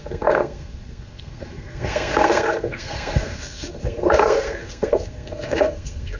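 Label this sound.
cat toy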